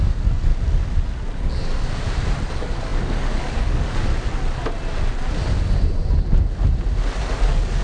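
Sportfishing boat backing down, its stern pushing into the sea so water churns and splashes around the transom, over a low engine rumble. Wind buffets the microphone.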